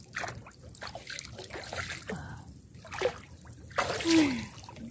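Shallow muddy water sloshing and trickling in a field ditch as someone wades and gropes by hand in a mud hole for fish, with scattered small splashes and short gurgles; the loudest is about three and a half seconds in.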